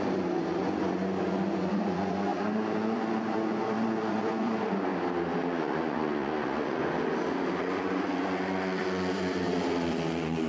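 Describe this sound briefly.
Four speedway bikes racing, their 500 cc single-cylinder methanol-fuelled engines rising and falling in pitch over and over as the riders accelerate and ease off around the oval.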